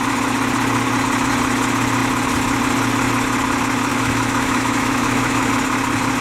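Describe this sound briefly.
Diesel engine of a rear-loading E-Z Pack garbage truck.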